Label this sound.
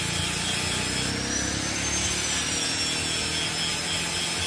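angle grinder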